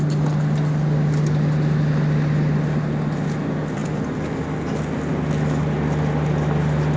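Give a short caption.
Modernised diesel passenger train standing at a platform with its engine running, a loud steady low hum.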